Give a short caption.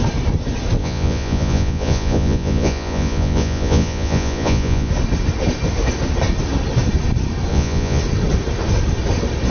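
Train running along the track.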